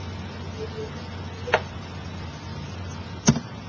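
Two short clicks about a second and three-quarters apart, over a faint steady hum, as a presentation slide is advanced.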